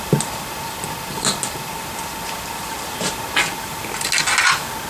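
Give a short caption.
Scattered light clicks and rustles of wires, clips and a plastic connector lead being handled.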